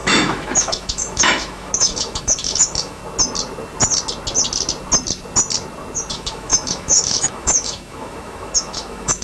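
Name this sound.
nestlings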